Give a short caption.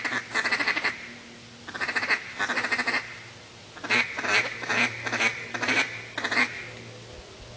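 Wood ducks calling.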